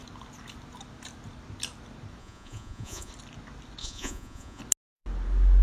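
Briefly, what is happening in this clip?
Close-miked eating sounds.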